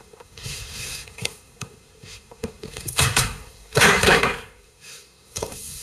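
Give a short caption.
Plastic spring-mounted jumping animal toys being handled.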